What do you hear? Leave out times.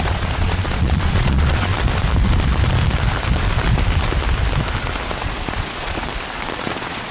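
Heavy tropical-storm rain falling on flooded, waterlogged ground, a steady hiss.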